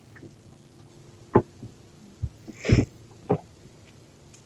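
A few faint, sharp knocks and clicks, with a short hiss a little after two and a half seconds in.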